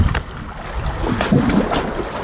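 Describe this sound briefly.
Sea water sloshing and splashing close to the microphone around a swimmer, with wind rumble and a few sharp knocks.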